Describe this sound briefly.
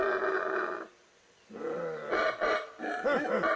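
Yucatán black howler monkeys howling.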